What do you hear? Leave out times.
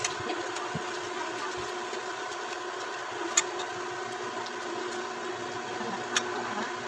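Induction cooktop running with a steady hum and whine of several steady tones under a stainless steel pot of water. Scattered light clicks and taps as a spoon and hands turn cabbage leaves in the pot.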